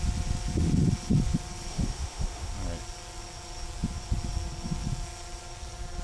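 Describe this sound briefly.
DJI Phantom 3 Standard quadcopter hovering overhead, its propellers giving a steady buzzing hum of several even tones.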